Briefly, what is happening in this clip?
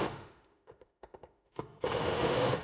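Power screwdriver running in short bursts, driving mounting screws home into a boat's transom.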